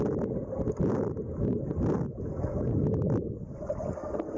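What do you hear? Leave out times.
Muffled underwater noise picked up by a camera held below the surface.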